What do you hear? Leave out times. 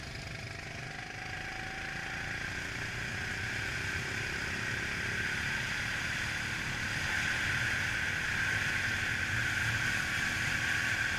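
Racing kart engine running hard under way, recorded from the kart itself with wind on the microphone.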